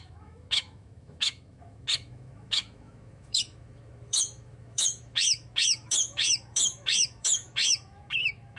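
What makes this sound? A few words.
shrike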